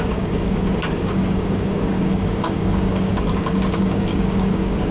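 Scattered small clicks and ticks of a screwdriver driving the CPU cooler's mounting screws and of the metal cooler being handled, over a faint steady hum. The sharpest clicks come about a quarter second, a second, and nearly two and a half seconds in.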